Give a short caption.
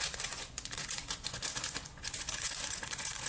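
Thin julienned apple strips being tossed by hand in a bowl to mix in cinnamon: a dense, irregular crisp rustling and clicking.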